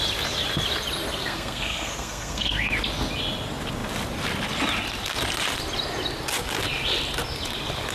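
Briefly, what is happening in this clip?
Clear plastic wrap crackling and rustling in scattered bursts as it is unrolled and stretched around a wooden pole frame, with a few handling knocks.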